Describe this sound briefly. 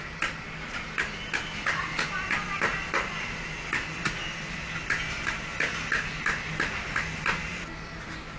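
A kitchen knife chopping into a peeled green papaya held in the hand, scoring the flesh for shredding.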